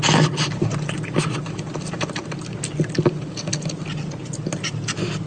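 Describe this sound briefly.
Close-up eating of cup ramyeon.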